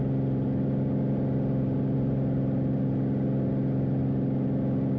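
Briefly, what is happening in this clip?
Beechcraft Bonanza's six-cylinder piston engine and propeller at climb power, heard inside the cockpit as a loud, steady drone that holds one pitch throughout.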